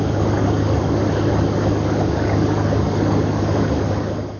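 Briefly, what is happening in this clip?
Air Massage Elite air bath running in a filled tub: the blower hums while air bubbles up through the bathwater with a steady rushing, churning sound.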